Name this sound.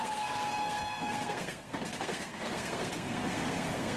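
train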